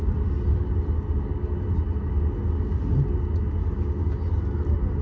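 Inside the cabin of a Boeing 737 MAX 8 taxiing after landing: a steady low rumble from its CFM LEAP-1B engines at idle and the rolling airframe, even throughout.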